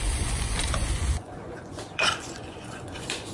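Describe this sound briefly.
A knife slicing through a seared tri-tip on a wooden cutting board, with a carving fork and a basting brush working the meat.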